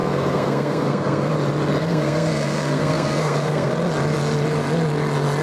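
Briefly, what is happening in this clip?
Vintage hydroplane race boats' big-block engines with open exhaust running hard, a loud, steady drone.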